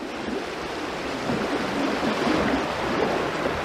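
Steady hiss of wind and small waves rippling and lapping against a pond bank, fading in over the first second.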